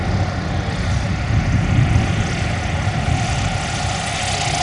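Piper Super Cub's light-aircraft engine and propeller running steadily as the plane flies in low, growing louder toward the end.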